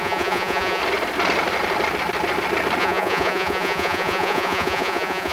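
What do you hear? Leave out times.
A machine running with a steady, rapid clatter at an even level.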